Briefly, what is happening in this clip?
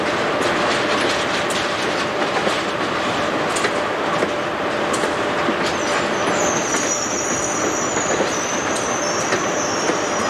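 Amtrak Superliner bilevel passenger cars rolling past along a station platform on arrival, a steady rumble and clatter of wheels on rail.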